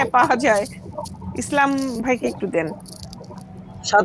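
Short stretches of voices heard over an online video call, over a steady low hum, fading quieter near the end.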